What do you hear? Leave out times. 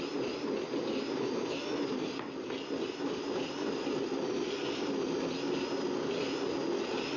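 Countertop blender running steadily, blending an avocado and milk smoothie, with a wavering high whine over the motor.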